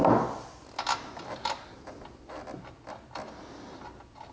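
A clunk, then a few small separate metal clicks as the axle rod and its nut are fitted through a mobility scooter's front wheel hub.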